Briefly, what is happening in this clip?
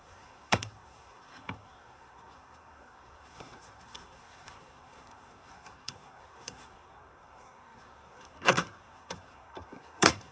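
Carpeted plastic side trim panel in a car's cargo area being pressed and knocked into place by hand.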